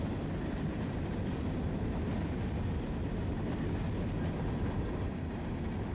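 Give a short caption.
Freight train cars of hoppers, boxcars and tank cars rolling past close by: a steady, loud rumble of steel wheels on the rails, with clickety-clack over the rail joints.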